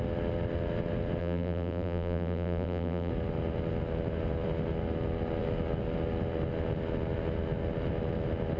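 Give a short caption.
A Quicksilver MXL Sport ultralight's two-stroke engine and pusher propeller running at one steady pitch in flight, with wind rushing over the microphone.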